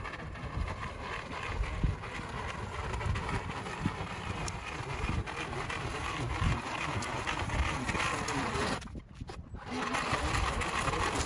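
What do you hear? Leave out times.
Gas string trimmer running steadily as it cuts weeds along the base of a fence and the sidewalk edge, its engine whine wavering in pitch as it works.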